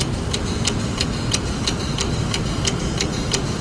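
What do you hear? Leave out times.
Brass mechanical clock movement ticking steadily, its escapement giving a regular, even run of sharp ticks.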